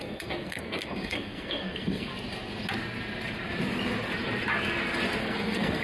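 Sharp cracking clicks of crisp, hollow panipuri shells being poked open by thumb, several in quick succession in the first second and a half and the loudest about three seconds in, over a steady background hum.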